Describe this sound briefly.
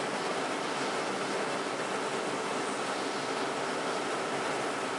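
Rebuilt Royal 333 machine, fitted for flame-sealing, running: a loud, steady mechanical noise with a few constant hums.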